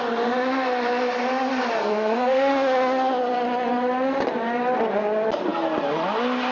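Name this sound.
rally car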